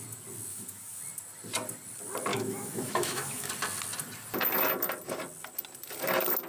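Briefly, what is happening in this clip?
Steel chain rattling and a red high-lift farm jack clanking and clicking as they are handled and set up on a brush hog's rusty steel blade pan, rigged to pull the rust-seized pan off the gearbox shaft. Irregular clusters of metal clanks and chain rattles.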